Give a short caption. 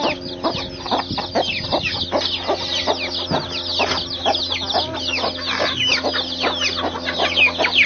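Free-range hens and chicks clucking and peeping. Dense, rapid, high-pitched chick peeps run over the hens' lower clucks.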